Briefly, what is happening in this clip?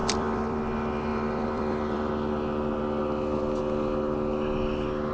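A steady engine drone holding one unchanging pitch.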